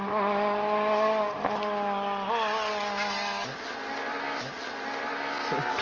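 Renault Clio rally car's engine running at high revs at speed, its pitch climbing and dropping in steps with each gear change and lift, lower and quieter in the second half as the car draws away.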